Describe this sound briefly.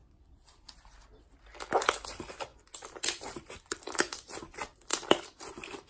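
Clay slime being kneaded and poked by hand, giving off sharp clicks and crackling pops.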